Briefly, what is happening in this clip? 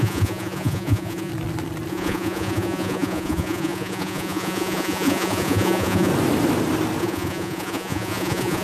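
Steady wash of sea waves on breakwater rocks, with rain and wind on the microphone, under a constant low drone that holds one pitch throughout.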